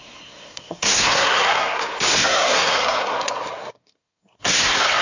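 Shotgun shots at incoming pigeons: two shots about a second apart, each trailing a long fading echo. The sound then drops out completely for under a second, and another shot follows near the end.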